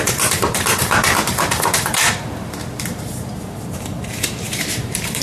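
A deck of cards being shuffled by hand: a rapid run of flicking clicks for about two seconds, ending in one louder slap of the cards.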